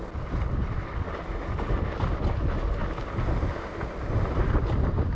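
Strong gusting wind buffeting the microphone: a heavy low rumble that swells and drops irregularly.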